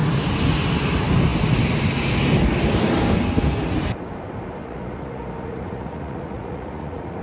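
Jet airliner's engines and rushing air heard from inside the cabin while the plane rolls along the ground. About halfway through it cuts abruptly to a quieter, steady cabin drone with a faint hum.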